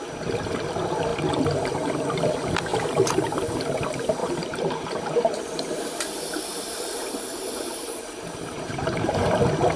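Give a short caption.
A scuba diver breathing through a regulator underwater: a short hiss on each inhalation.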